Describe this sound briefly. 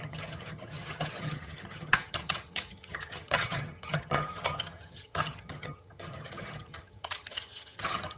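Dry rectangular tea biscuits being snapped and broken by hand into pieces in a glass bowl: a stream of irregular crisp cracks and clicks.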